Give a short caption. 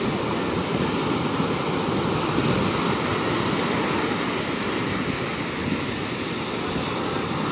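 Ocean surf breaking and washing up the beach.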